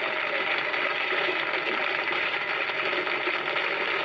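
Studio audience applauding, a dense steady clapping.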